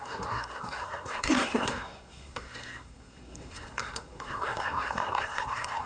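A metal spoon stirring freshly thinned, watery batter in a glass bowl, with wet sloshing and scraping and small clinks against the glass. There is one louder knock a little under one and a half seconds in.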